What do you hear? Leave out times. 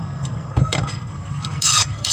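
A few short scrapes and clinks of a utensil against a metal cooking pot as noodles are scooped out.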